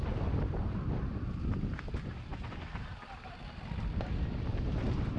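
Wind buffeting an action camera's microphone over the rumble and rattle of a downhill mountain bike riding a dirt trail, with sharp clacks from the bike. The noise drops for a moment about halfway through, then picks up again.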